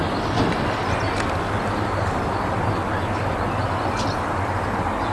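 Steady outdoor background noise with a low hum, and a single click at the start.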